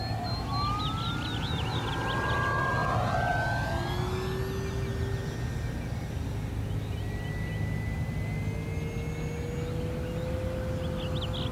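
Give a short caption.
Electric brushless motor and propeller of an FMS 1500mm Cessna 182 RC foam plane whining overhead. The pitch falls.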